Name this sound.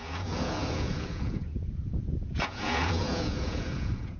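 engine starter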